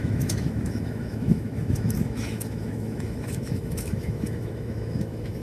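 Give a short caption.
Quarter Horse mare loping and turning on soft arena dirt: muffled, irregular hoofbeats with light jingling of tack, over a steady low rumble.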